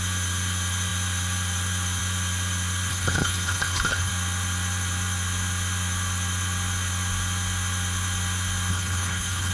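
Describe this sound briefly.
IBM Travelstar 25GS five-platter 2.5-inch hard drive idling at 5411 rpm, with a steady spindle hum and a high whine.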